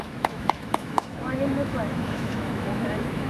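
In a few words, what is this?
clapping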